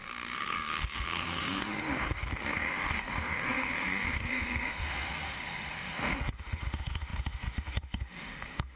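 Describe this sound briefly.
Kawasaki KX250F single-cylinder four-stroke motocross engine revving up and falling back over and over as the rider works the throttle, with brief throttle-offs, heard under wind rumble on a helmet-mounted microphone.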